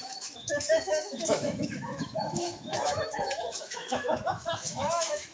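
Overlapping chatter of a small group of people talking at once, no single voice standing out.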